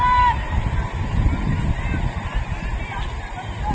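Geese honking: one clear, short rising-and-falling honk just after the start and a fainter one near the end, over a steady low rumble.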